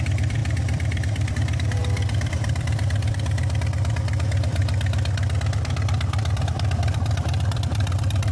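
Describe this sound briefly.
Harley-Davidson FXDB Street Bob's air-cooled V-twin idling steadily through its stock chrome dual exhaust, with an even low note that neither rises nor falls.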